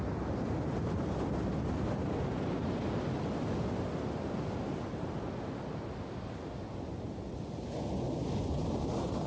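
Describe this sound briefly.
Pacific Ocean surf breaking and washing up the beach.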